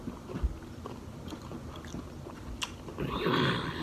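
Chewing and crunching of Takis rolled tortilla chips, with scattered small crunches and a louder, noisier burst about three seconds in.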